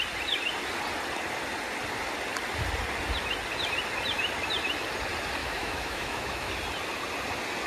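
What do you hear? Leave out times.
Beaver Dam Creek's shallow water running over rock ledges: a steady rush of flowing water.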